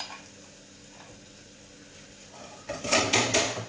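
A single light knock, then about three seconds in a quick run of loud metal clatters from a steel saucepan and spoon being handled and set down, over a faint sizzle of frying from the stove.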